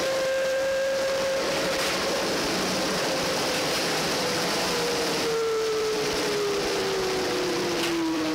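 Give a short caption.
Brown Boveri-equipped GM New Look trolleybus heard from inside while under way.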